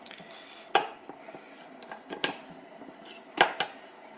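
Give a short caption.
Handheld manual can opener cutting around the lid of a steel can of kidney beans as its crank is turned.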